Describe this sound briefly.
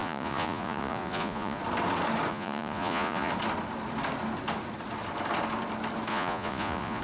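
Heavy storm rain heard from inside through a window: a steady wash of rain with scattered sharp ticks of drops striking the glass.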